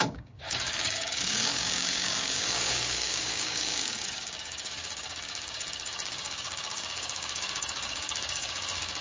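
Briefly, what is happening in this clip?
DeWalt cordless electric ratchet running, driving a bolt on the exhaust heat shield.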